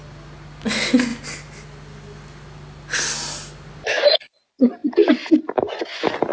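A woman's loud breathy bursts of laughter, twice. From about four seconds in come rapid pulses of two women laughing hard. A steady low hum under the first part cuts off suddenly just before the second part.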